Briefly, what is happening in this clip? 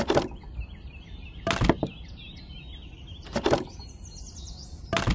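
Peeled wooden sticks clacking against one another as they are picked up from a pile one at a time.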